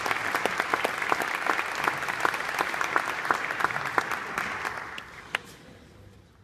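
Audience applauding, a dense patter of many hands clapping that thins out and stops about five seconds in, with one last lone clap.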